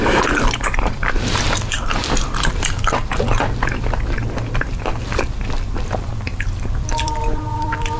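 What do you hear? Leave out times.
Close-miked eating: wet biting, chewing and mouth clicks as spicy braised food in chili oil is picked apart by hand and eaten.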